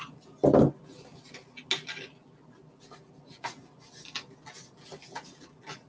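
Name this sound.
glue gun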